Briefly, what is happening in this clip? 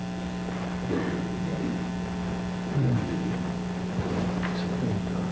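Steady electrical mains hum on the recording, one low, even tone with fainter overtones.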